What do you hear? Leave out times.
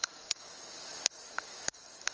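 A nata (Japanese hatchet) chopping down a wooden stick held upright on a chopping block, roughing out a spoon blank.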